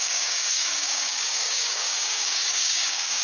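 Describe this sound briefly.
Compressed-air spray gun spraying U-POL Raptor bedliner coating: a steady hiss.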